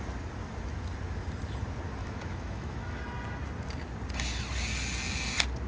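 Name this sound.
metal parts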